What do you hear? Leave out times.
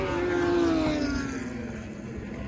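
Superbike racing motorcycles passing in groups at full race pace, their high-revving engine notes falling in pitch again and again, in about three waves.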